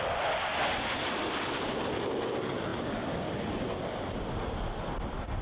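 A formation of four F/A-18F Super Hornet jet fighters, each with twin GE F414 turbofans, flying low past. A loud rushing jet noise, loudest about half a second in, with a pitch that drops as the jets go by and then slowly eases off.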